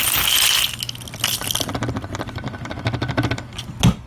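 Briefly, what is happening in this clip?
Hard plastic buttons and bottle caps clattering out of a vacuum cleaner's dust cup: a scatter of sharp clicks and knocks.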